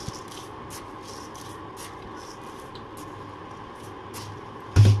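Milk tea boiling in a steel saucepan: a steady bubbling hiss with scattered small pops, and a single thump near the end.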